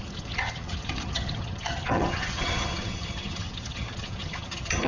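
Metal serving spoon scraping and knocking against a slow-cooker pot while scooping potatoes and gravy, over a faint steady sizzle of the hot gravy fresh from the oven. The loudest knocks come about two seconds in and near the end.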